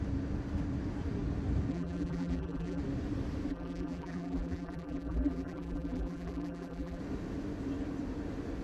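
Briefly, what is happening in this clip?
Steady engine drone of a vessel running at sea, a constant low hum under a rushing noise.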